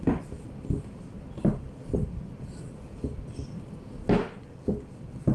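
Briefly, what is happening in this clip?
Bread dough being kneaded by hand in a bowl: irregular dull knocks and thumps as the hand presses and the bowl bumps on a wooden table, about a dozen in all.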